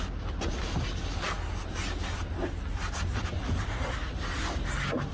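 Foam-tipped applicator rubbing and dabbing trim dye onto a textured plastic van bumper: faint short scrubbing strokes, roughly one every half second, with a slightly louder one near the end.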